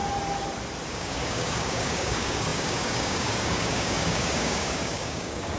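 A steady rushing noise that swells slightly in the middle.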